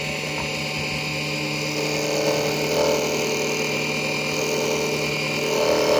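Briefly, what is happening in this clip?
Mini metal lathe running with a steady motor hum and whine while the tool cuts along a spinning piece of wood.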